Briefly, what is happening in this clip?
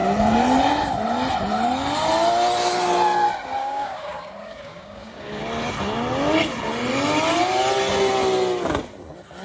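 Turbocharged 1JZ straight-six engine of a drifting Toyota Soarer revving hard, its pitch rising and falling over and over as the rear tyres skid and squeal, with a few sharp cracks.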